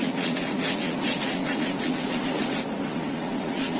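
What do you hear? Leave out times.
Oil pastel rubbed quickly back and forth across paper in steady, scratchy shading strokes, over a steady low hum.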